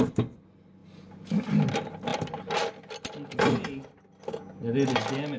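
Hardened steel chain links and a steel chain-lock adaptor clinking and clanking against each other and against the jaws of large bolt cutters as they are handled, in a run of sharp metallic clicks. A man's low voice sounds come briefly twice.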